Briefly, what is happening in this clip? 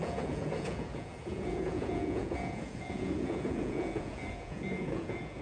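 Container freight train passing close by.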